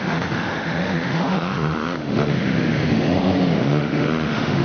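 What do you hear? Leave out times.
Several pit bike engines revving together, their pitch repeatedly rising and falling as the bikes race around the dirt track.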